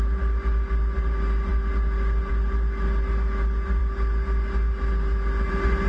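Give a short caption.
Steady jet engine drone and rushing airflow inside a military jet's cockpit, with a steady hum.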